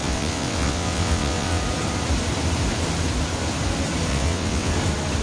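Large waterfall roaring steadily nearby: an even rushing hiss with a deep rumble underneath.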